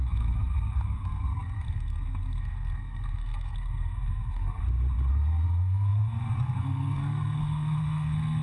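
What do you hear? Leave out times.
Honda CBR600F4i sport bike's inline-four engine running under the rider at road speed over steady wind noise.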